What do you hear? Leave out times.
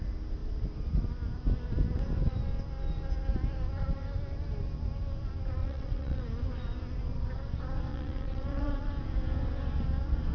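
Native black honey bees (Apis mellifera mellifera) buzzing in flight around a hive entrance: a hum of many overlapping, wavering pitches over a steady low rumble.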